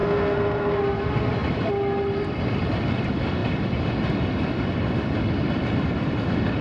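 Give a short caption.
Freight train hauled by an LDE2100 (060-DA) diesel-electric locomotive, running with a steady rumble.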